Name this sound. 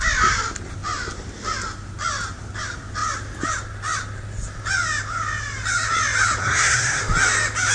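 crow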